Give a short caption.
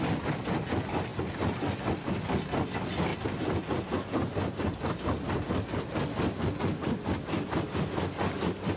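Fintec 1107 jaw crusher running under load, crushing limestone: a loud, steady machine din with a rapid, even pulsing beat throughout.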